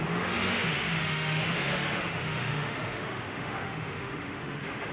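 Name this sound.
road traffic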